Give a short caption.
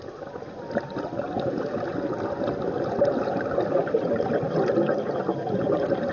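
Muffled rushing water noise picked up by a camera underwater, swelling and dropping back several times, with brief high tones at intervals.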